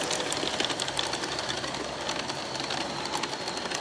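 G-scale model train, a Taurus electric locomotive and four passenger cars, running past on garden railway track: a steady whir from the drive with many irregular sharp clicks as the wheels cross the rail joints.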